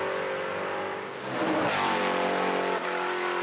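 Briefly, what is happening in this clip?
Racing car engines at high revs, several cars accelerating and passing one after another.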